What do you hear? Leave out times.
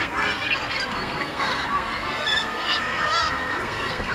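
Seabird colony calling: many birds calling over one another without pause, with short, wavering, high-pitched calls standing out above the din.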